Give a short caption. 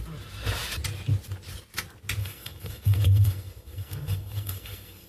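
Scattered clicks, rustles and a few soft thumps of nylon webbing being handled and lined up under the presser foot of an industrial sewing machine, with no stitching.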